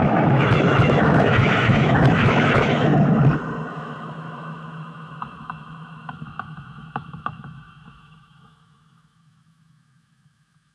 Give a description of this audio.
Sound recording of a train crossing (contact microphone)